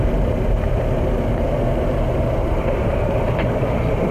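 Jeep's engine and tyres on a dirt track, heard from inside the cabin while driving: a steady low rumble.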